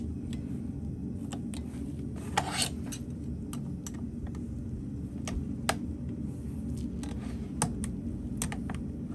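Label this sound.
hoof rasp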